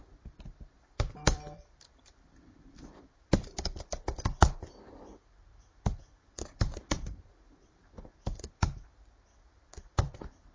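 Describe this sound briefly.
Typing on a computer keyboard: irregular runs of key clicks broken by short pauses.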